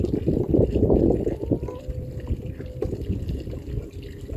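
Water splashing and sloshing at the side of a boat as a big pike is put back in the lake for release. About two seconds in, the splashing eases and a faint steady hum comes in.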